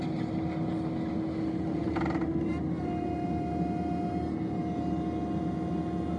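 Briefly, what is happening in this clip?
Terex PT100 compact track loader's diesel engine running steadily under load, with a constant high tone over the engine hum as it drives and works gravel.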